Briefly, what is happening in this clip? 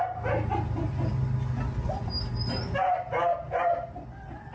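Dog yipping and barking in short bursts.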